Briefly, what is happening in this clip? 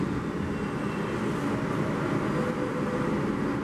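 R32 subway train pulling out of an underground station from a stop and running past on the platform track: a continuous loud rumble of wheels and motors, with steady motor tones early on and scattered clicks of wheels over rail joints.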